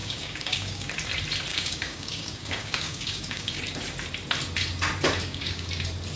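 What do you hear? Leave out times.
Pork leg deep-frying in hot oil in an aluminium wok: a steady sizzle with constant sharp crackles and pops as the skin crisps. The sizzle eases a little after the midpoint.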